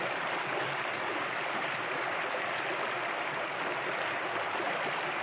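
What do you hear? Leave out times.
Shallow rocky stream flowing, a steady, unbroken sound of running water.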